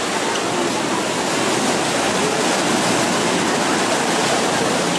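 Small waves washing onto a sandy beach, a steady rushing noise.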